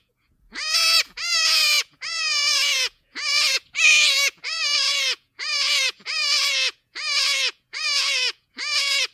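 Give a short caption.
Hare screaming.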